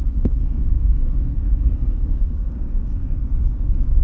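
Steady low rumble of a car on the move, heard from inside the cabin: engine and road noise, with a faint click about half a second in.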